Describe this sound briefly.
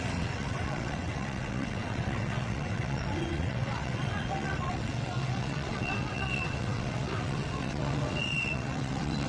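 Street traffic noise, with vehicles running and voices mixed in.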